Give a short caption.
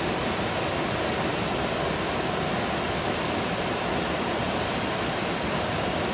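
Small two-tier waterfall pouring over a rock ledge into a shallow pool: a steady, even rush of falling water.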